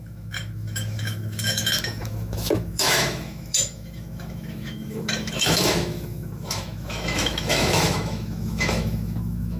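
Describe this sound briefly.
Steel cart parts clinking and rattling against each other and the steel mesh cart bed as the handle brackets and bolts are fitted, in irregular bursts of clatter over a steady low hum.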